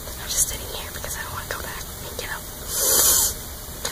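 Soft whispering by a young woman, with a breathy hiss a little after three seconds in.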